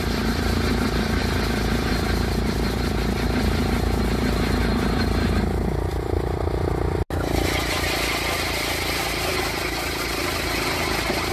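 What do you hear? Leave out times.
Engine of a sled-mounted Sleigh Auger ice auger running steadily under load as its auger bores through thick lake ice.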